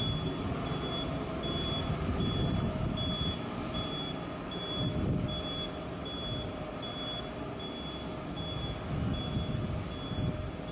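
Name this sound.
mobile crane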